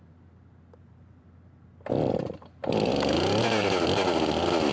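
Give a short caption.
Stihl MS 261 two-stroke chainsaw cold-started by its pull cord after months of sitting: the engine pops briefly and dies.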